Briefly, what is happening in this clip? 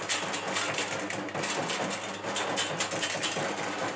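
Custard apple de-seeding machine running: a steady motor hum under a dense, continuous metallic rattle and clatter.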